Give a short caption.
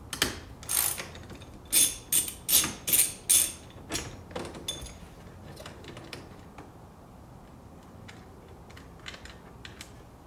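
Sharp plastic clicks and clacks of a small hand tool prying at the rubber plugs on the side of a Mazda MX-5 (NC) steering wheel.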